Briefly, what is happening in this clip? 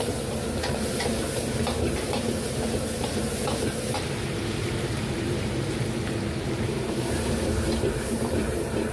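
Stir-frying in a wok: food sizzling while a metal utensil scrapes and clinks against the pan, over a steady low hum.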